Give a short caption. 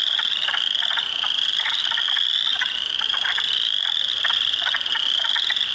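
A dense swamp chorus of spring peepers, many frogs overlapping in a steady stream of short, high, rising peeps. Beneath them runs a lower layer of rapid clucking and trilling from wood frogs and chorus frogs.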